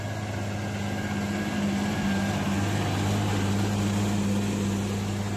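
Farm tractor's diesel engine running steadily while pulling a plough through the soil, a low, even drone that grows a little louder about one and a half seconds in.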